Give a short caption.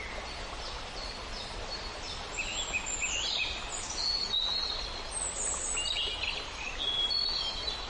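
Birds chirping in scattered bursts of short, high calls and quick falling notes, over a steady background hiss.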